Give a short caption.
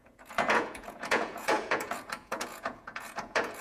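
Hand ratchet wrench clicking in quick runs as a bolt on a steel trailing-arm bracket is tightened.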